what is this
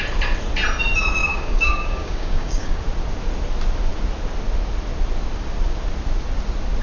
Soundscapes > Nature
AMBForst Tui and redpoll calling in the bush and wind, Oreti Beach, New Zealand
Recorded 18:01 01/01/26 A somewhat windy day by the Kilmock bush track. Throughout the recording is mainly a tui, redpoll calling, also a bellbird and what I think is a dunnock. A bit of light wind in the trees as well. Zoom H5 recorder, track length cut otherwise unedited.
Daytime, Field-Recording, New, Oreti, Redpoll, Trees, Tui, Windy